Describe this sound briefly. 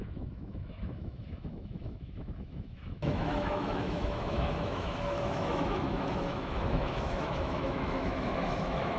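Wind rumbling on the microphone by the sea.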